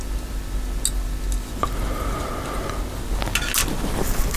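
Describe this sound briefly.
Small plastic model-kit parts being handled and fitted by hand.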